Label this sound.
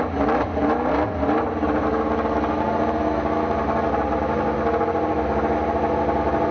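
motorcycle engine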